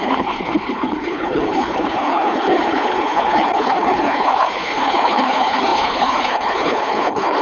Sound effects > Human sounds and actions
walking on the beach.